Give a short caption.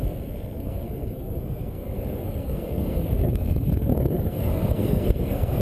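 Wind noise from the airflow of paraglider flight buffeting the camera microphone: a continuous low rumble that swells and eases.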